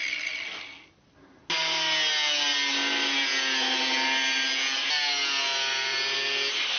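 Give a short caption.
Angle grinder with a thin cutoff wheel cutting through sheet steel, its motor pitch shifting as the wheel bites along the cut.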